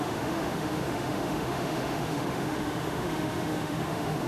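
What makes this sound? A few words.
machinery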